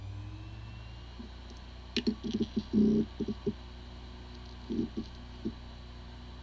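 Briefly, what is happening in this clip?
Hard disk drive powering up.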